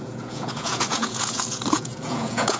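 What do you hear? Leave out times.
A thin plastic food glove crinkles as a hand presses and packs a soft chopped tomato-and-cream mixture down into a small plastic cup, with a few light knocks.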